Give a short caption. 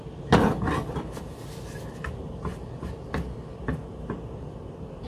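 Light clicks and knocks of a chapati being turned by hand in a fry pan on a gas stove's grate, with the pan shifted on the burner.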